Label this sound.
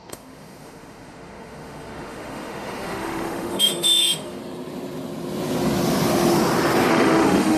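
bus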